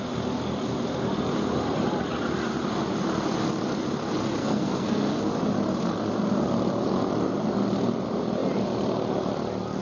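A pack of racing karts with 5 hp Briggs & Stratton Raptor flathead single-cylinder engines running hard, several engines at once at different pitches. They grow louder as the karts come round toward the fence and fall away again near the end.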